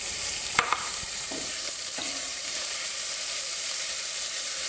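Sliced bacon sizzling as it fries in an enameled cast-iron Dutch oven, stirred with a spatula, with a couple of sharp knocks about a second in.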